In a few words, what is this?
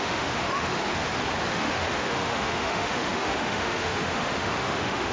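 waterfall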